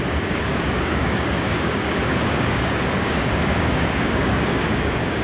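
Steady, even rush of surf breaking along the shore, heard from high above the beach so that the waves blend into one continuous wash.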